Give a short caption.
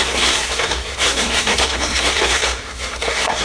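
PAA Peregrino shaving brush scrubbing lather over a stubbled face: a steady wet brushing and crackling.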